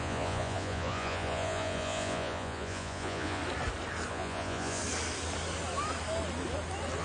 Soundscapes > Nature
The Sea at Beresford part II
A walk along the shore line at low tide. People are wading in the water, children are laughing and very little wind.
beach, breaking-waves, coast, field-recording, lapping, ocean, sea, seaside, shore, surf, water, waves